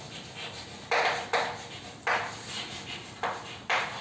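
Chalk on a blackboard while words are written: about five sharp taps and scrapes, each fading quickly.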